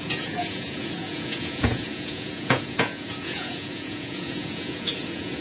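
Food sizzling in a wok over a gas flame as it is stir-fried, the spatula stirring and tossing, with three sharp knocks of the utensil against the wok about one and a half to two and a half seconds in.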